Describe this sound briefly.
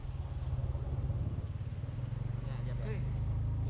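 Motorcycle engine running steadily while riding, with wind and tyre noise on a wet road.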